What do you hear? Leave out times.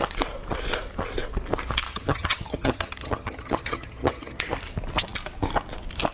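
Eggshells crackling and crinkling in a steady run of small irregular clicks as eggs are cracked and peeled by hand.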